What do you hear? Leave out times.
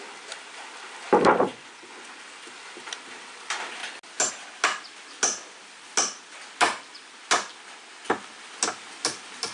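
A hand tool striking wood.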